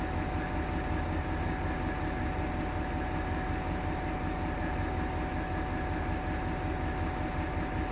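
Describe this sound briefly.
The Hastings DEMU's English Electric four-cylinder diesel engine running steadily, heard from inside the driving cab: a deep, even rumble with a steady high tone over it.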